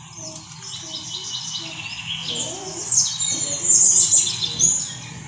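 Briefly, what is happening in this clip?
Several birds chirping and calling, with a few louder sharp calls standing out, over a low steady hum.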